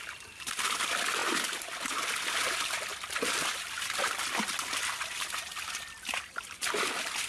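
Netted fish thrashing in shallow water, a continuous patter of splashes and drips.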